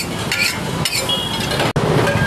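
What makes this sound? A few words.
spatula on griddle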